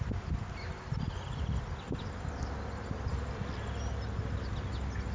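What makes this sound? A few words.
insect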